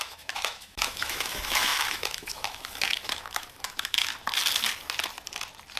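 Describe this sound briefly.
Raw uncooked rice grains being chewed close to the microphone: rapid, even crunching, with the plastic rice bag crinkling now and then.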